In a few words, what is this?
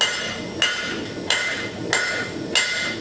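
hammer and anvil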